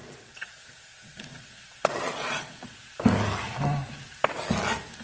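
Knife scraping diced mushrooms off a cutting board into a hot oiled frying pan, where they sizzle as they land. From about two seconds in come a few short scrapes and bursts of sizzling.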